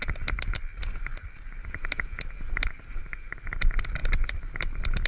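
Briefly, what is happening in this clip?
Mountain bike riding fast down a loose dirt and gravel trail: tyres crunching over stones, the bike rattling.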